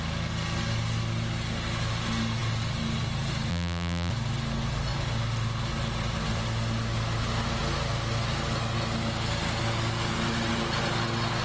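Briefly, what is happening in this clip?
Scag zero-turn mower running with its blades engaged, now driven by the repaired PTO clutch.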